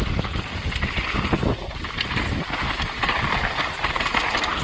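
Mountain bike riding fast down a dirt trail: tyres rolling over dirt and stones, with many short knocks and rattles from the bike over bumps, under heavy wind noise on the microphone.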